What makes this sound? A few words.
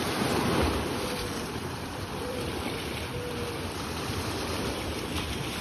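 ocean waves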